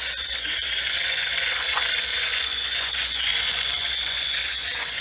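JJRC H11WH toy quadcopter's motors and propellers running at take-off and in low flight: a steady high whine that dips slightly in pitch about three seconds in and again near the end.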